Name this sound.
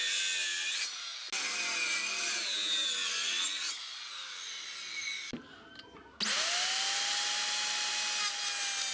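circular saw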